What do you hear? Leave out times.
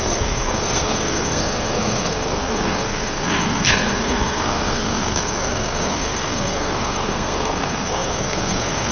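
Summer insects chirring steadily in a continuous high-pitched chorus that swells and fades in level.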